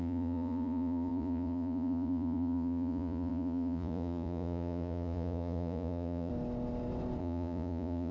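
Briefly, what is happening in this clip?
Motorcycle engine running at a steady cruising pitch.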